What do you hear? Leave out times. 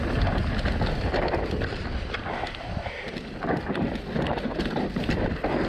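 Mountain bike running fast down a dirt trail: tyres rolling over dirt and rock with constant rattling and clatter, and wind rushing on the microphone.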